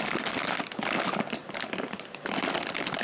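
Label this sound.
plastic bag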